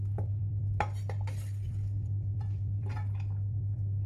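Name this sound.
knife chopping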